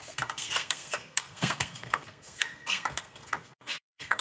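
Table tennis rally: the celluloid ball clicking sharply off the rackets and the table in quick, irregular exchanges. The sound cuts out briefly near the end.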